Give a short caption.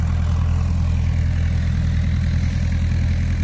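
A farm engine running steadily at a constant speed, with a low, even note that does not change.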